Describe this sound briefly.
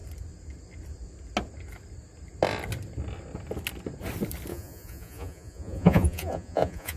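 Steady high-pitched chorus of crickets.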